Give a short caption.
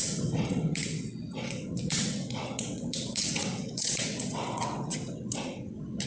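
Foil wrapper being peeled and crinkled off sticks of two-part epoxy putty by hand.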